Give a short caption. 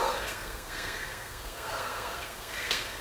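A man breathing in and out with effort while doing single-leg calf raises, several breaths.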